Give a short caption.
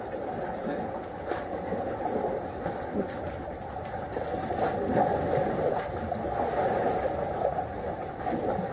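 Water rushing and splashing through a narrow rock gully: a steady rush that swells and eases.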